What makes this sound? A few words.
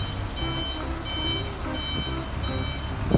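reversing alarm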